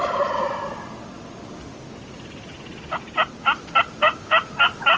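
A Merriam's wild turkey gobble, about a second long, at the start. About three seconds in comes a run of eight evenly spaced turkey yelps that get louder toward the end.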